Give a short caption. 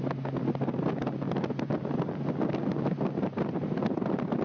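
Big-block 454 V8 with Hooker headers and two-chamber Flowmaster mufflers, heard from inside the cabin while driving.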